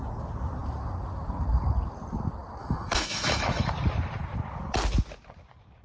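Two shots from a Glock 30 .45 ACP pistol, about two seconds apart, the first a little over three seconds in and the second about five seconds in, each followed by a short echo, over a low background rumble.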